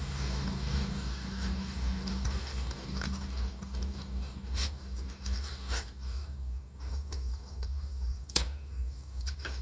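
Small clicks and taps of a soldering iron and solder wire being worked at a speaker cone's terminal lugs, with sharp clicks about four and a half and about eight seconds in, over a steady low hum.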